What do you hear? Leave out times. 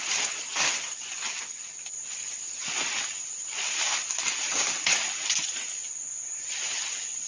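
Bamboo stems and undergrowth rustling and snapping as a person pushes through dense brush on foot, with two sharp cracks. Behind it runs a steady high insect drone.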